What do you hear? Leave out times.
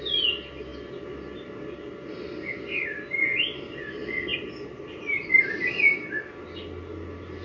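A songbird singing quick, chirping phrases of notes that glide up and down, in three bursts with short pauses between, the later bursts louder. A steady low hum of background noise lies underneath.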